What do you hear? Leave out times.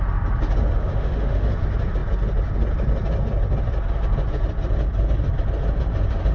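Steady wind rumble on an action camera's microphone while riding a bicycle at speed, mixed with tyre and road noise.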